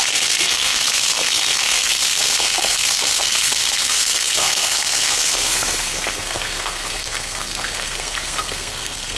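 Hot oil in a deep-fat fryer sizzling hard around something dunked into it, a dense hiss with scattered crackles that slowly dies down.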